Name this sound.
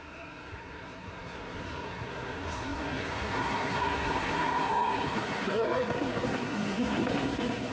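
train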